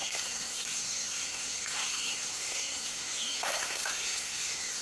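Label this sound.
water lapping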